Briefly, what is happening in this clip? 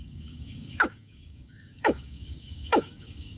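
Watercock (keb-keb) calling: a long series of short, sharp 'keb' notes.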